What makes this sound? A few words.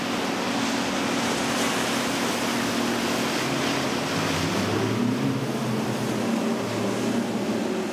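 motorboat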